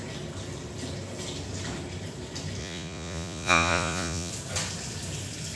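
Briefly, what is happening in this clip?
Dishes being washed by hand at a sink: water running and splashing.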